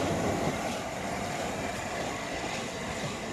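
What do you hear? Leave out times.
LNER Class A4 Pacific steam locomotive No. 60007 and its coaches rolling slowly past: a steady rumble of wheels on rail.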